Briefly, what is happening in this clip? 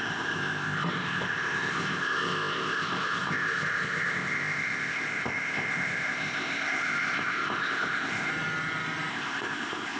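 Electric stand mixer's motor running with a high whine.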